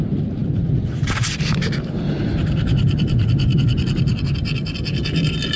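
Digging into beach sand after a metal detector target: a tool scraping through the sand, with a flurry of scrapes about a second in and a fast run of small scratchy ticks through the second half, over a steady low rumble.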